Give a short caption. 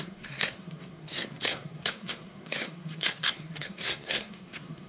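Layers of a 4x6x8 shapeshifting cuboid twisty puzzle, built from an MFJS Meilong 8x8 with 3D-printed plastic extensions, being turned by hand in half-turns while it is scrambled. The sound is a run of plastic clicks and clacks in irregular clusters of quick turns. The pieces have been smoothed so the turns do not scratch.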